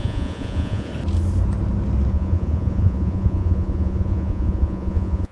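Steady low engine and road rumble inside the cabin of a moving Ford, getting louder about a second in and cutting off abruptly near the end.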